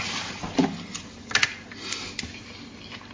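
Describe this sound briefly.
A person eating air-fried chicken and vegetables close to the microphone: chewing with scattered clicks and clinks of dishes and cutlery.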